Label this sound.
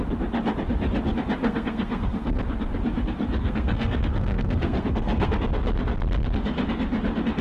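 steam locomotive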